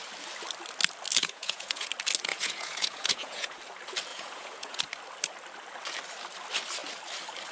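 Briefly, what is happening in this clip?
Shallow stream running and trickling over stones.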